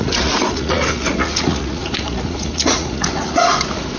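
Close-up eating sounds: a person chewing food, with small scattered wet mouth clicks, a few louder ones in the second half.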